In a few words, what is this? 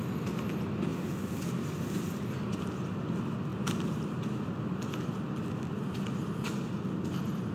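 footsteps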